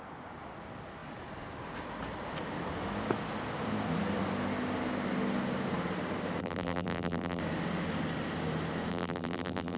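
Diesel engines of a Networker Turbo multiple unit running, a steady low hum that grows louder about three and a half seconds in as the unit takes power to depart. A single sharp click comes just before the rise.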